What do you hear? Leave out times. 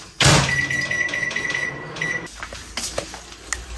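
Kitchen work sounds.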